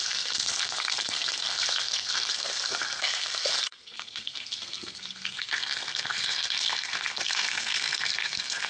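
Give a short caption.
Hot oil sizzling under banana-leaf-wrapped fish parcels laid on an iron dosa griddle.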